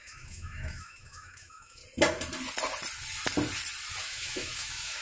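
A flat spatula scraping and stirring grated coconut through bubbling jaggery syrup in a wide pan. The boiling syrup hisses under it. From about two seconds in there is a steady hiss with repeated sharp scrapes of the spatula, as the coconut is worked into the syrup at its string stage.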